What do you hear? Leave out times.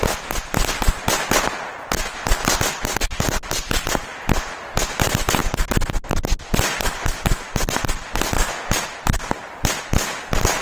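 Firecracker 'machine-gun belt' strip going off.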